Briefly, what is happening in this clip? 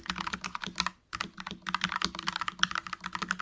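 Typing on a stock NuPhy Halo 96 mechanical keyboard with Milky Gateron Yellow linear switches, lubed with Krytox 205g0 and fitted with switch films.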